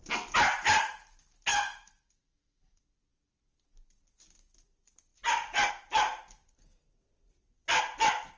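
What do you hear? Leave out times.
Welsh terrier puppy barking in play at a light spot it is chasing: sharp, high barks, sometimes single and sometimes in quick runs of two to four, with short pauses between.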